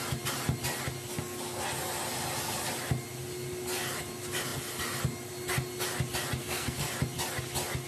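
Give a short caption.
A vacuum cleaner running, its crevice nozzle rubbing and scraping over a dusty filter pad in rapid strokes.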